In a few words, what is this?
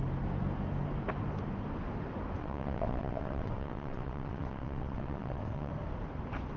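traffic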